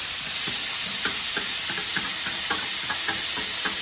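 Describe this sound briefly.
Onions and capsicum sizzling in oil in a kadhai while a spoon stirs a sauce-and-batter mix in a steel bowl, clinking against the bowl in a quick, regular run of clicks.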